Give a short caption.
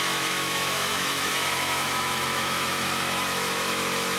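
Corded handheld electric power tool cutting sheet metal: its motor runs steadily under load.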